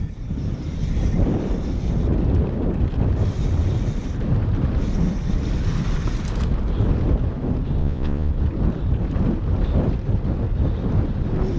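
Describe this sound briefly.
Wind buffeting the action camera's microphone while a mountain bike descends a dirt trail at speed, the tyres rattling and crunching over loose dirt.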